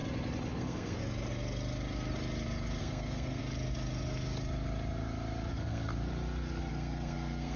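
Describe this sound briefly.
An engine running steadily.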